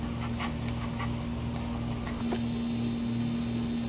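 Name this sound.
dog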